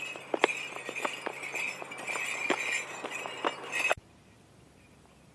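Horse hooves clopping on an asphalt road at a walk, with metal jingling from the tack. Both cut off suddenly about four seconds in, leaving only a faint background.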